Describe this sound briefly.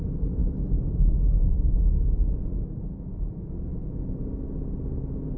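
Car driving on a city street: steady low rumble of engine and road noise.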